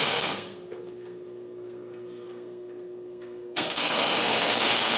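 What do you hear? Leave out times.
Electric arc welding, building up a worn bushing bore with weld.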